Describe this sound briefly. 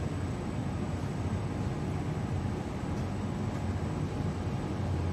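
Steady rumble and hum of a bakery's conveyor bread oven and its machinery running.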